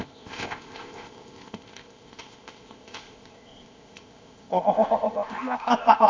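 Footsteps scuffing on the dirt tee during a disc golf throw, then several faint knocks as the disc strikes trees. About four and a half seconds in, loud rhythmic laughter breaks out.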